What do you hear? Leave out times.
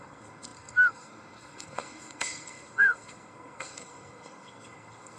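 Shovel blade cutting and scraping into soil and gravel, a few sharp knocks spread out.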